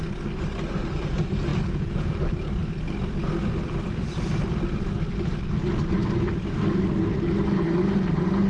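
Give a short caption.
Mountain bike ridden along a dirt forest trail, heard from a camera mounted on the rider or bike: steady rumble of knobby tyres rolling and wind on the microphone. Occasional sharp knocks from bumps in the trail are the loudest moments.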